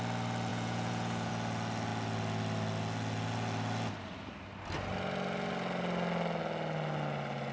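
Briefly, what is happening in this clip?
Big diesel pulling-tractor engines under heavy load dragging a weight-transfer sled, in several runs cut together. They include an International 1468's V8 and a Massey Ferguson 1155's Perkins V8. The engine pitch sags and climbs as the load builds, and the sound changes abruptly at each cut, ending on a Dodge Ram dually pickup pulling.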